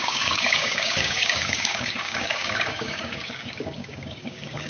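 Water being poured into a metal cooking pot of chicken pieces: a steady splashing, filling stream that tapers off near the end.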